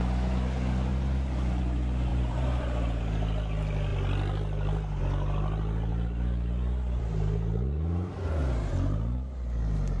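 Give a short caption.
Off-road 4x4 engines revving and labouring under load in low gear, the engine note repeatedly rising and falling.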